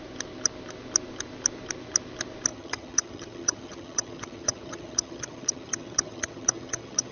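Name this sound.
clock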